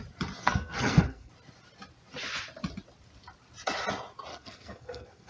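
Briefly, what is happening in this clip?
Marker scratching on a plastic bucket as it is drawn around a PVC pipe held against it: a few short scratchy strokes, with light knocks from the pipe and bucket being shifted.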